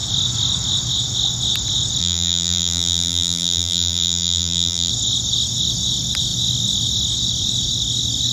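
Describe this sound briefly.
Crickets chirping in a steady, evenly pulsing chorus over a low steady hum.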